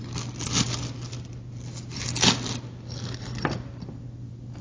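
Small clear plastic parts bag being pried open and handled: faint crinkling and rustling with a few short crisp ticks, the sharpest about halfway through.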